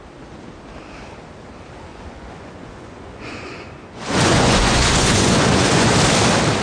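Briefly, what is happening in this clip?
Waves breaking on a windy shore.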